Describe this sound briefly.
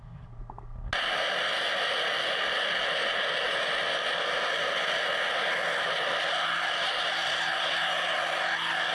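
Underwater pressure-washer jet blasting a stainless-steel intake screen with a loud, steady hiss.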